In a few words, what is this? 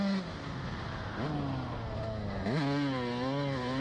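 dirt bike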